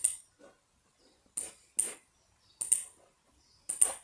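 Computer mouse clicking: about six faint, sharp clicks at uneven intervals while the pen tool is being picked from an on-screen menu.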